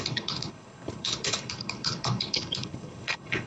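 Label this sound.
keyboard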